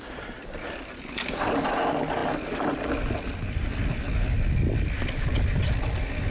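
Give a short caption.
Mountain bike ridden along a dirt trail: wind rumbling on the microphone in uneven gusts, with scattered clicks and knocks from the bike over the ground.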